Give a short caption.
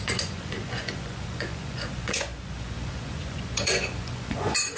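Metal-on-metal clicks and clinks from an open-end wrench and pliers turning brass pipe fittings on a homemade aspirator vacuum pump: about eight sharp, irregularly spaced ticks, over a faint steady low hum.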